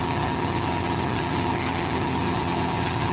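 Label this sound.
spray can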